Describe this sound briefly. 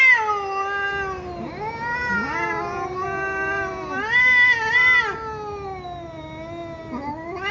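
Two tabby cats yowling at each other in a territorial standoff: long, wavering caterwauls that rise and fall in pitch, one after another, at times overlapping.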